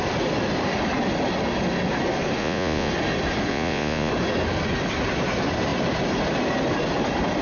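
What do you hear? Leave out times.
Freight train's covered hoppers and tank cars rolling past at speed: a loud, steady noise of steel wheels running on the rails.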